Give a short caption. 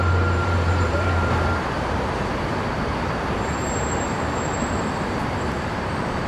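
Steady city street traffic noise, a continuous rush.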